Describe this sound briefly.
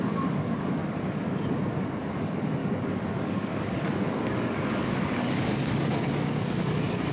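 Auto-rickshaw engine running steadily on the move, heard from inside the open cab, with road and passing-traffic noise.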